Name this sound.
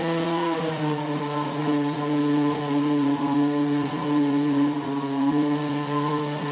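rotary engine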